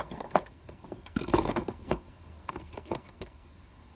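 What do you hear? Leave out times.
Scattered light clicks, knocks and rattles of plastic trays and quilling tools being put back into a plastic tool box.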